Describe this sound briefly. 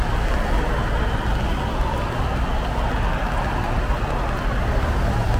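Steady city ambience on a rainy day: a continuous low rumble of road traffic under an even hiss, with no distinct events.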